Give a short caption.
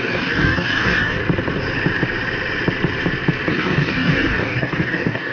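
Husaberg enduro motorcycle engine running steadily while the bike rides a rough, rocky track, with wind noise on the camera microphone.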